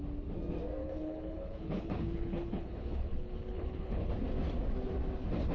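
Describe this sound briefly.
Kintetsu 6407-series electric train heard from inside the passenger car as it picks up speed.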